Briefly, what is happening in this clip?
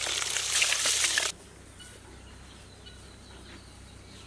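Water poured over rice in a plastic tub, gushing and sloshing as the rice is washed.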